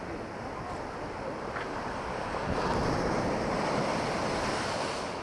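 Storm waves surging in and washing over a stone seafront embankment, with wind buffeting the microphone. The surf grows louder about two and a half seconds in as a bigger wave comes through.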